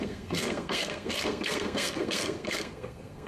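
Ratchet wrench with a 13 mm socket being swung back and forth to undo a muffler bracket bolt, the pawl clicking on each back-stroke in an even rhythm of about three strokes a second, stopping about two and a half seconds in.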